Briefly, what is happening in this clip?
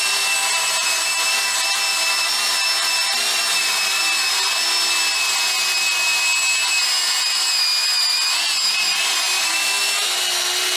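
Bosch EasyCut 12 cordless nano-blade saw running without a break as its small chain blade rips lengthways through a wooden board. It makes a steady high whine that wavers slightly in pitch over a rasping of blade on wood. It is a long, slow cut that leaves the owner unimpressed with the saw on wood.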